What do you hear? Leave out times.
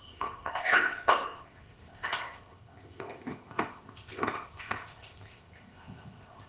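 Clear plastic jar, lid and fittings of a Mitochiba CH200 blender knocking and clicking as they are handled and fitted together. It is an irregular string of clatters.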